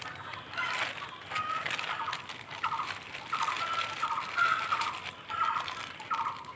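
Chickens clucking, a run of short calls repeating about every half second, with the crinkle of a thin polythene bag being stretched over the head.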